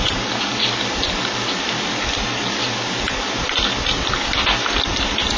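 Chihuahua mother licking her newborn puppies: scattered small wet clicks and smacks, coming more often in the second half, over a steady low hum and hiss.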